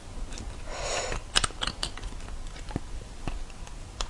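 A small spoon scraping and clicking against a braised beef bone as marrow is dug out of it, with an irregular run of sharp clicks.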